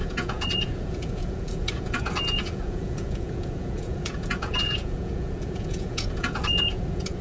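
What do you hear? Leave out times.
Steady low rumble of an idling car heard from inside the cabin.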